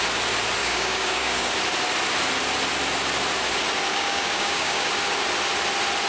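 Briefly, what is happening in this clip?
Inside an Alexander Dennis Enviro 400 double-decker bus under way: a steady hiss of air conditioning and road noise over the diesel engine, whose low hum rises and falls in pitch as the bus changes speed.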